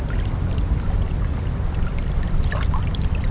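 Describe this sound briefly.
Choppy open water lapping and splashing close to the camera, over a steady low rumble of wind on the microphone.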